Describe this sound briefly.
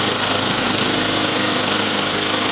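Murray side-discharge push mower's gas engine starting: a few clicks.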